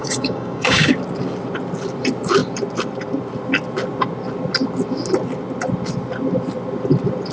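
A person chewing a bite of crispy fried chicken sandwich: faint, irregular wet mouth clicks and smacks, with one loud sharp sound about half a second in.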